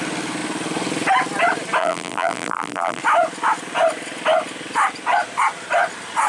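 A hunting dog barks in a fast, even run, about three barks a second, starting about a second in. Under it a motorcycle engine idles steadily.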